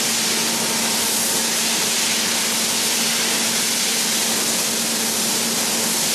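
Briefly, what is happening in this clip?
Steady factory noise from an LPG cylinder painting line: a constant hiss with a low, even hum underneath.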